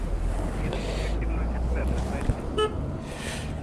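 A short vehicle horn beep just before three seconds in, over a steady low rumble of wind on the microphone, with a single click shortly before the beep.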